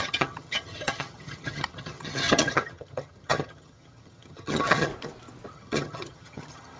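Wood chips rattling in the metal chip-loader tube of a Masterbuilt electric smoker as the tube is pushed into the side chip port and turned: a run of clinks and scrapes, loudest about two seconds in and again just past halfway.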